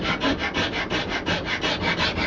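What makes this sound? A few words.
file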